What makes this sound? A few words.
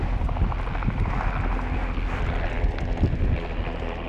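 helicopter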